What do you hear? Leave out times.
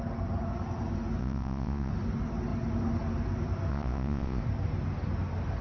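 A motor running steadily, a low humming tone that swells and fades in loudness.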